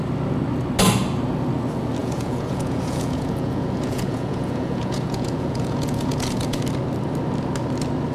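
A single sharp click about half a second in, then faint crinkling and rustling of parchment paper as it is peeled away from a set piece of printed chocolate.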